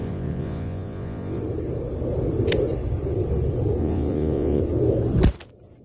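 Low rustling and handling noise, then a single sharp thump about five and a half seconds in as the camera stand topples over onto the ground; the sound cuts out almost entirely right after it.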